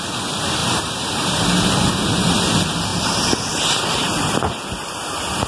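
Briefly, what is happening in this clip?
Heavy thunderstorm rain pouring steadily.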